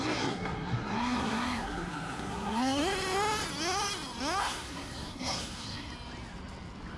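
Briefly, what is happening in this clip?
Electric RC cars' brushless motors whining, the pitch sliding up and down again and again as they accelerate and brake, with bursts of tyres scrabbling on gravel.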